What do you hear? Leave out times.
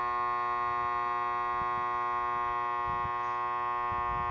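Eureka Pet Pal vacuum cleaner switched on, starting abruptly and running with a loud, steady buzzing tone.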